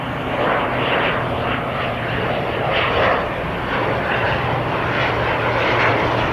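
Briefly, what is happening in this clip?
Learjet business jet's twin rear-mounted turbofan engines on landing approach.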